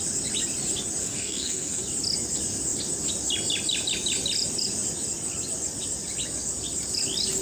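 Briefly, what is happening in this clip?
Morning countryside sounds: a steady high-pitched shrill of insects throughout.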